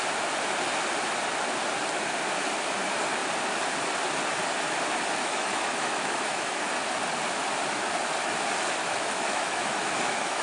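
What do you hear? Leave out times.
River rapids rushing over rocks: a steady, even rush of whitewater.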